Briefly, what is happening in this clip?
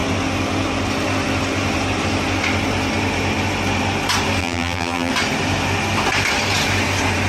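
Steady engine hum while a pickup truck is driven off a car-hauler trailer, with scattered metal knocks that turn into a run of loud clanks and bangs as it crosses the trailer's steel decks and ramps.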